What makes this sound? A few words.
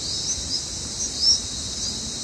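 nestling bird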